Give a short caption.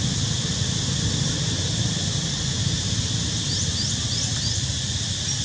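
Steady high-pitched insect drone over a low rumble.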